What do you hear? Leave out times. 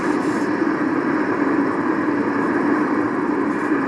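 Steady rumble of street traffic, with no change in level, played back through a speaker from a street webcam feed.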